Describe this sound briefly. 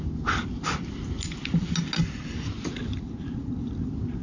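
Butane torch lighter lit with a click and hissing steadily as it toasts and lights a cigar.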